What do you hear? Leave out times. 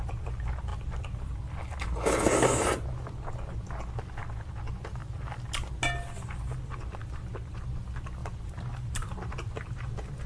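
Close-miked eating of cold spicy noodles.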